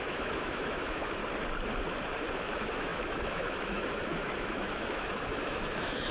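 Small creek flowing over a riffle: a steady, even rush of water.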